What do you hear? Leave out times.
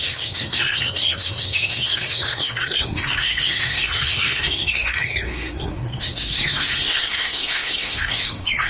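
Bird-lure recording for forest birds: a dense chorus of many small birds chirping and trilling rapidly and without pause.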